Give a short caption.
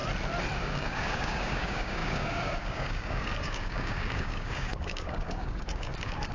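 Loud, steady airflow buffeting the microphone of a camera riding on a gliding RC sailplane, with a heavy low rumble.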